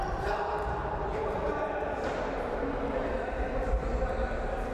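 Futsal ball being kicked and bouncing on the hard sports-hall floor. Players' shouts and calls echo around the hall.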